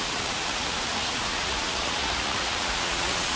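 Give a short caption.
Rushing water of a waterfall: a steady, even rush of noise that grows gradually louder.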